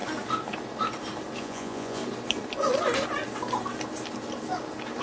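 Close-up chewing of Jollibee Chickenjoy fried chicken: soft wet mouth clicks and small crunches, scattered through. A short voice-like sound comes about three seconds in.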